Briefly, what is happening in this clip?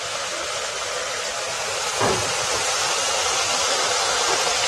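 Pitha fritters deep-frying in hot oil in a kerahi (Indian wok): a steady sizzle from the bubbling oil.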